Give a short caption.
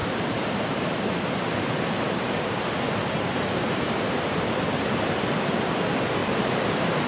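The Mistaya River's white water rushing through the narrow rock gorge of Mistaya Canyon, a loud, steady, unbroken rush.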